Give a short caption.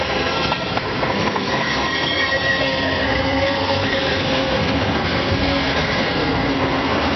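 A container freight train rolling past, its wheels clicking over the rail joints while squealing tones rise and fade over the steady rumble.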